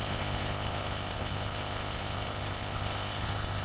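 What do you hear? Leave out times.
John Deere 6115D tractor's four-cylinder diesel engine idling steadily.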